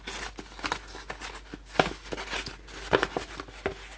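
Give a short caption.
Brown kraft wrapping paper handled and unfolded by hand: quiet, irregular crinkling and rustling.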